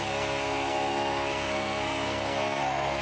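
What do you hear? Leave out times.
Compact tractor engine running steadily while powering a hydraulic tree spade that digs out and lifts a root ball.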